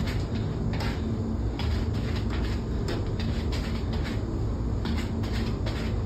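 Sneakers stepping on a tile floor during a home workout: irregular light taps, roughly one or two a second, over a low steady hum.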